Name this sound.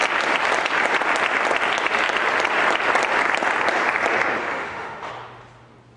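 applause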